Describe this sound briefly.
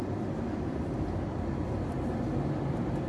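Steady cabin noise of an Airbus A320-family jet airliner climbing out after take-off: a low rumble of engines and rushing air, with a faint steady whine over it.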